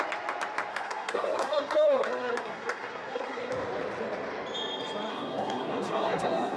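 A few people clapping their hands quickly and evenly, about five claps a second, in a sports hall with a lot of echo. The clapping stops about two and a half seconds in, with a short shout near its end, and leaves the quieter hum of the hall.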